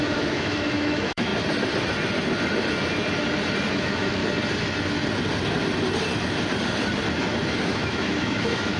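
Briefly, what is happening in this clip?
Freight train of covered hopper cars rolling steadily past, steel wheels running on the rails in a continuous loud rumble.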